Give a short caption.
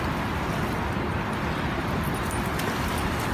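Steady low rumble and rushing noise of wind and water, with no distinct event standing out.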